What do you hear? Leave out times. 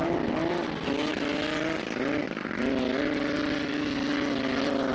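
Autocross racing cars' engines revving on a dirt track, the notes rising and falling through the gears as the cars pass, several engines overlapping.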